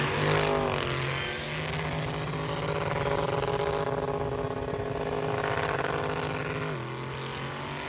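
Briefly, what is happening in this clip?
Burnout car's engine held at high revs while its tyres spin and smoke, the revs falling and climbing again several times.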